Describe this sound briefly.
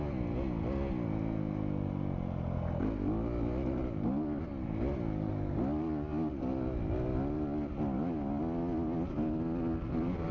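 Honda CRF250R dirt bike's single-cylinder four-stroke engine ridden hard, heard from on the bike, its pitch climbing and dropping again and again as it revs out and shifts through the gears.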